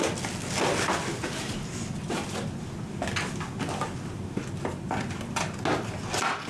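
A small cardboard box being handled and slit open with a folding knife, its cardboard scraping and rustling among plastic packaging film, with scattered sharp clicks and taps; the sharpest comes about six seconds in.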